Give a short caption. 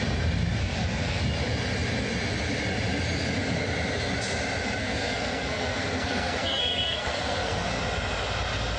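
A PKP Intercity EP07 electric locomotive moving off with its passenger train.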